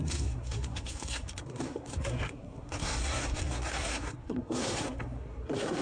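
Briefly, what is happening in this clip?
Hands packing an order: rustling and scraping of shredded paper filler, tissue and satin scrunchies being handled in a gift box, in irregular bursts, and later a marker scratching on a paper card.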